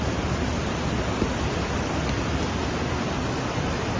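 Floodwater rushing through a street in a fast, muddy torrent: a steady rushing noise, with one brief tick about one and a half seconds in.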